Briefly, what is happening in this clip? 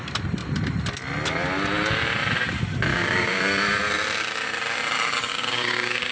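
Road traffic going by: motor vehicles passing one after another.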